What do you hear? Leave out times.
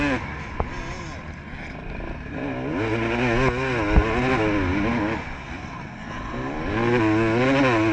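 Off-road racing dirt bike engine heard up close from the rider's helmet camera, revving up and dropping back over and over as the rider accelerates, shifts and backs off through the course.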